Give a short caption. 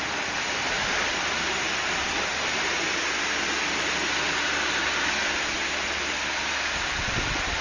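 High-pressure washer jet rinsing foam off a car, a steady hiss of water spraying onto the body and wheels.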